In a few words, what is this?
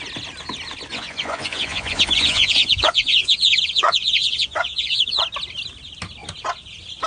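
chicken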